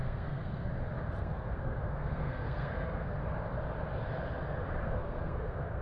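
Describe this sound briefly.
Airbus A380's four jet engines running at low thrust as the airliner taxis and turns onto the runway: a steady jet rumble and hiss.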